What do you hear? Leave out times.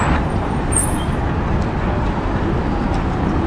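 Road traffic: motor vehicles passing, over a steady low engine rumble.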